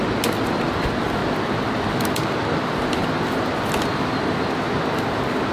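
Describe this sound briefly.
Steady rushing of river water and a nearby waterfall, with a few short sharp clicks of dry twigs being handled and snapped.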